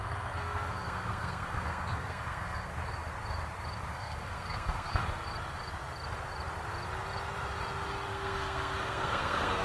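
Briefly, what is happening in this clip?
Robbe Edge 540 model aerobatic plane's motor and propeller heard from a distance, its pitch slowly rising and falling as the plane turns.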